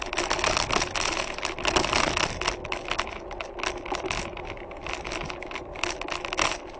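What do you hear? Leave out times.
Bicycle rattling over cobblestone paving: a dense, continuous clatter of jolts from the tyres and frame, picked up through a handlebar-mounted camera.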